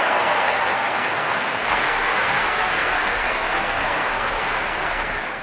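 Audience applauding steadily, fading out over the last second.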